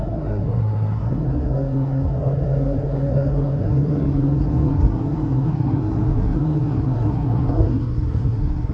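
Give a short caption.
BMW M3 G80's tuned twin-turbo straight-six pulling hard at high Autobahn speed, heard from inside the cabin.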